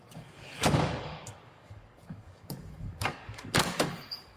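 A metal ambulance compartment door slams shut about a second in, a heavy thud that rings out briefly. Near the end the rear door's latch handle clacks a couple of times as it is worked open.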